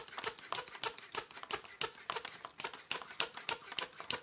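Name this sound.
hand pump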